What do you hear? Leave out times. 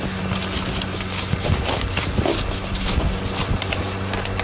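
Scattered light clicks and taps of hands working a plastic star-knob hanger bolt and the metal strip that clamps a poly greenhouse cover to a raised bed's edge, over a steady low hum.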